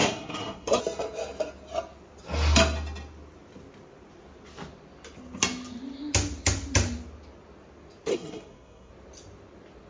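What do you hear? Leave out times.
Metal kitchenware clattering.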